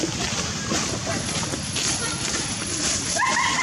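A macaque gives a short, high-pitched pulsed squeal with a rising start about three and a half seconds in, the loudest sound here, over a faint background of rustling and clicks.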